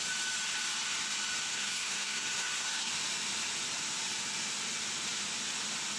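Sawmill machinery running steadily. From about half a second to two and a half seconds in it gets louder and brighter, with a thin high whine over it.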